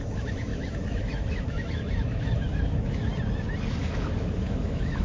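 Birds calling in a quick run of short, wavering calls, over a steady low rumble.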